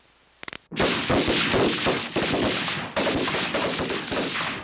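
Several automatic rifles firing rapidly together, a dense, continuous volley of overlapping shots that starts about a second in.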